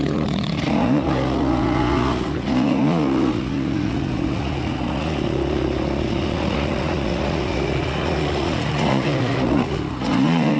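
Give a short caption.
Sport quad's engine heard from onboard, revving up and falling away again and again as the rider accelerates, shifts and rolls off the throttle, with a few brief drops in power.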